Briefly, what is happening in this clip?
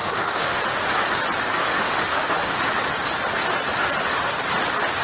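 Hail pelting down steadily into a swimming pool and onto the gravel and plants around it: a loud, even hiss of countless small impacts and splashes that keeps up without a break.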